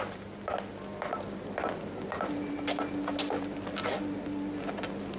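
A string of about a dozen sharp, irregular clicks and knocks, with a steady low tone held for about two seconds in the middle.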